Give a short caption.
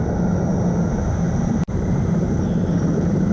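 Hexacopter drone's electric motors and propellers running loud and steady as it climbs, heard close from on board, with a steady low hum.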